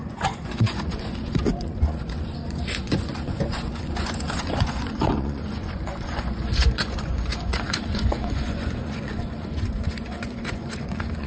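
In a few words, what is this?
hamster cage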